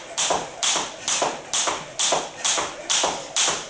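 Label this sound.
jump rope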